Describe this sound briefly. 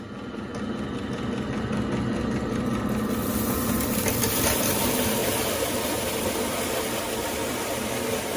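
A plastic bag of coffee beans crinkles as it is handled, and the beans clatter as they are poured.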